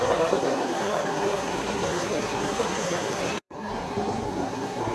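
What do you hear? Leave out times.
Steady, loud rushing of wind and rain on the microphone over the running of a Mumbai suburban electric local train passing on the tracks below.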